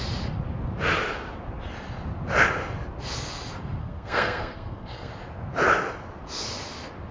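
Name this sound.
breathing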